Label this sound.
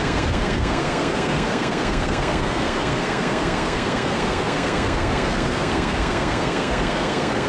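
stream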